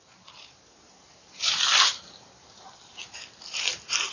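Banarasi khadi georgette saree with gold weaving rustling as it is unfolded and handled: one brief rustle about one and a half seconds in, then several short rustles near the end.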